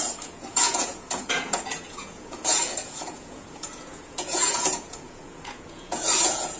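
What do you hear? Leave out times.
Steel ladle scraping and scooping around a non-stick kadhai and clinking against a steel bowl as fried cashew and almond pieces are lifted out of the ghee.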